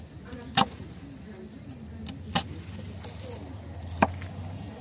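Kitchen knife slicing an onion on a wooden cutting board: three sharp knocks of the blade striking the board, spaced a second and a half to two seconds apart, over a low steady hum.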